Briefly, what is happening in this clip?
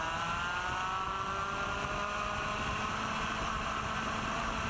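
Racing kart's 125 cc two-stroke ROK engine at race pace, heard from on board.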